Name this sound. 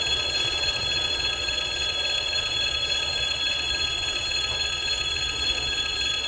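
crossing bell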